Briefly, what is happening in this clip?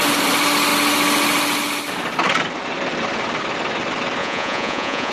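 Small electric motor of a miniature homemade tractor running steadily with a high whirring whine.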